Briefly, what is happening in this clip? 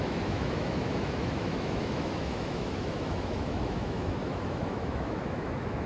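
Ocean surf breaking and washing up a sandy beach close by, a steady rush that swells and eases with each wave.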